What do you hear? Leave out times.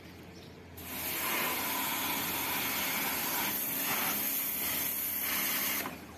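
Bosch Aquatak 125 1500-watt electric pressure washer running, its motor humming under the hiss of the water jet on the motorcycle and wet ground.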